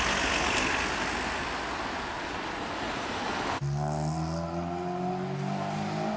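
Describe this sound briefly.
Scania fire engine's diesel engine running and revving as it pulls away.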